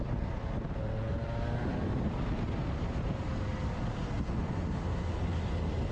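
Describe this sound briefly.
Two-stroke kart engine heard onboard at racing speed, its revs climbing and dropping again and again as the kart accelerates and slows through the corners.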